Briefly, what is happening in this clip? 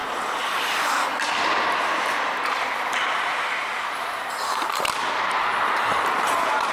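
Ice hockey in play: a steady scrape of skate blades on ice, with several sharp clacks of sticks, puck and boards scattered through.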